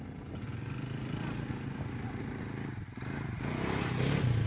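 Quad bike (ATV) engines running. After a brief dip about three seconds in, the engine gets louder.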